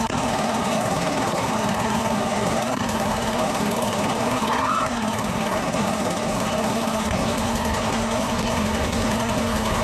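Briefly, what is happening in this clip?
Hydraulic press running: the steady hum of its pump as the ram presses down on a plastic squeeze bottle.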